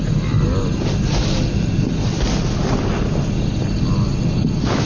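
Night insects, crickets, trilling steadily, with a few soft crackles of dry grass under a stalking lioness's paws.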